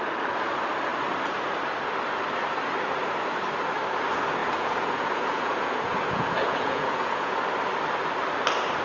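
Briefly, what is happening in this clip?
Steady rushing noise with no speech.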